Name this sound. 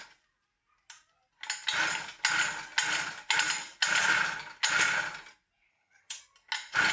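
pull starter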